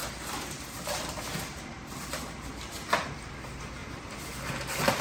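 American bully puppies shuffling and pawing about inside a wire dog crate, with a single sharp click about three seconds in.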